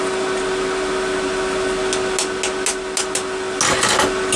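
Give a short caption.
Metal tapping and light hammer blows on a perforated steel exhaust-baffle tube as its snipped tabs are bent over.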